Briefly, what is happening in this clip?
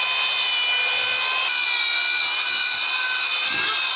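Dry tile mortar powder rushing and hissing as it is poured from the bag into a plastic bucket.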